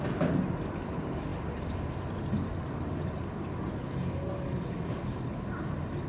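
Steady low background rumble with faint distant voices now and then.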